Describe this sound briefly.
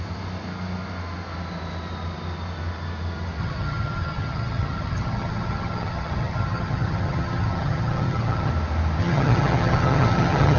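Two coupled Class 158 diesel multiple units pulling away under power.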